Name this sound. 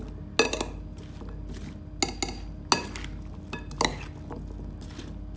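spoon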